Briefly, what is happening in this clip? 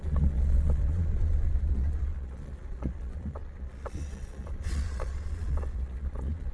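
Skoda Octavia II driving over a muddy dirt track, heard from inside the cabin.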